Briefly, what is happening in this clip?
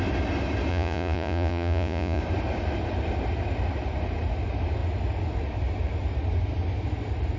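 Freight train cars rolling past.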